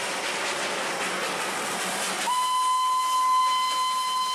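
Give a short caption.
Darjeeling Himalayan Railway steam locomotive.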